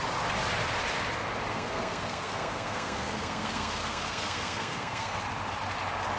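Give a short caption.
Road traffic on a wet, slushy road.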